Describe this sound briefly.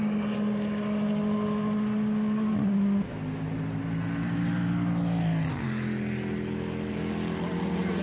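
Endurance race cars' engines going by one after another, loud throughout. Their notes glide down and jump back up in pitch several times as the cars pass and shift gear.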